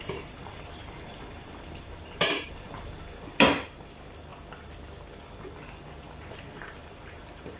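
Two sharp metallic clanks about a second apart, the second louder, from a utensil knocking against the aluminium cooking pot. They sound over a faint steady background.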